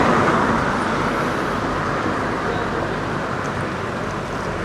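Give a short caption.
Street traffic noise.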